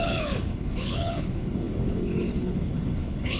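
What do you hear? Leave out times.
Young domestic cat meowing over and over: about seventeen high, rising-and-falling meows, two of them longer drawn-out calls, over a low steady rumble.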